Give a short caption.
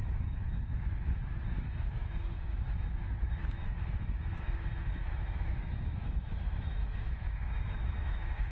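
Airbus A330-200 jet engines running at low taxi thrust as the airliner taxis onto the runway: a steady low rumble with a thin, high, steady whine.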